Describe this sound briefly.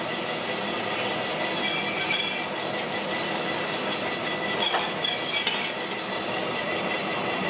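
Industrial paper interleaver and stacker running.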